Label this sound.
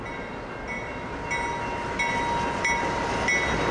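freight train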